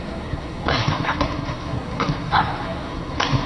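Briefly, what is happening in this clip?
Badminton rally.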